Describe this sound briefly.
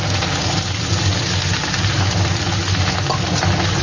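Food sizzling as it fries in hot oil in a steel wok, a steady hiss with a faint hum underneath.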